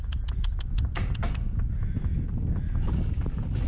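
Pony's hooves clip-clopping in a quick, even rhythm, sharpest over the first second and a half, with the steady low rumble of the cart rolling over a gravel track underneath.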